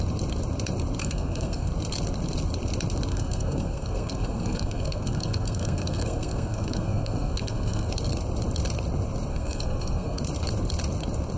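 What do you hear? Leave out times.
Wood fire crackling, with frequent small snaps and pops over a steady low rumble.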